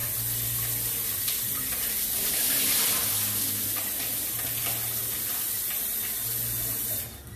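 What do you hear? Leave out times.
Kitchen tap running steadily into a stainless steel sink while a plastic bowl is rinsed under it and water is poured out of the bowl into the sink.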